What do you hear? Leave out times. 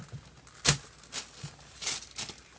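Ferret pouncing and scrambling on carpet at a wand teaser toy: scattered light taps and clicks with a few soft thumps.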